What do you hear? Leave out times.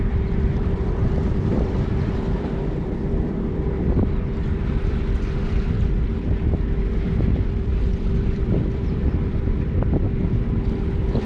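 Steady low engine drone with a constant hum, with wind on the microphone.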